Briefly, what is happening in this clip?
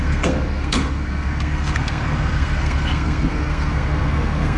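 Semi truck's diesel engine idling steadily.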